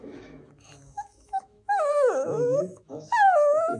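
Shih Tzu whining: two short high squeaks, then two long whines that slide down in pitch, the first the longer.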